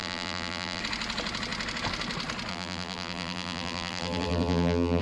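Skiff's outboard motor idling steadily with a fast, even knocking beat. About four seconds in, a louder, deeper engine sound takes over.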